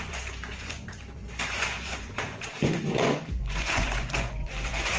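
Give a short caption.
Grey plastic courier mailer crinkling and crackling as it is handled and torn open by hand.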